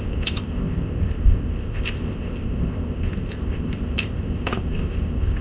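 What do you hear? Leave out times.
Close-miked chewing of crispy fried chicken and rice, with irregular sharp crunches and mouth clicks, over a low steady hum.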